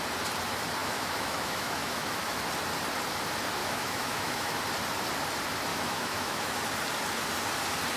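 Heavy rain falling, a steady, even hiss that does not let up.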